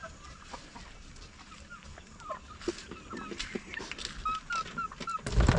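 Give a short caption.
Chickens clucking.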